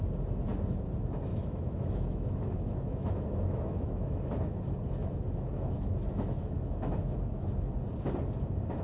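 Diesel multiple unit running at speed on the rails: a steady low rumble with a faint click of the wheels over the rail joints every second or so.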